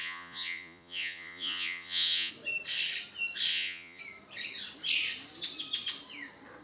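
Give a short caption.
Common (brown) myna singing.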